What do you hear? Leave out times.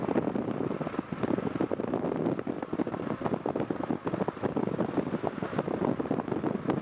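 Wind rushing and buffeting on the microphone from a moving car, over a steady rumble from the vehicle. The wind comes in quick, irregular gusts.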